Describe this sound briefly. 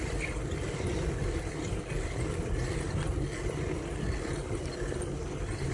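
Steady low rumble of wind and tyres from a bicycle ride, with scattered light clicks and rattles.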